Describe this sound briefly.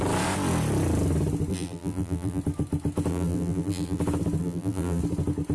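Suzuki Satria FU's single-cylinder four-stroke engine running loud through a Kawahara racing exhaust.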